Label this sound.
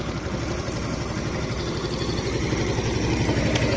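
scooter engine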